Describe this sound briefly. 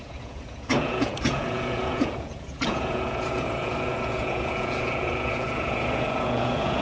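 Carriage-mounted sawmill circular saw driven by an electric motor: a steady motor hum after a few clicks.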